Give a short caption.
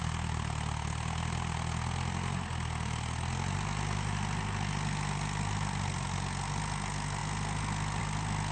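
Mahindra Arjun Novo 605 tractor's diesel engine running steadily under load as it pulls a tine cultivator through the soil. The engine is loud for long stretches and fainter in between.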